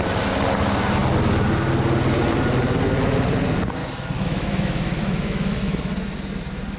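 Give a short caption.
Border Patrol helicopter flying low overhead, its rotor and engine beating steadily.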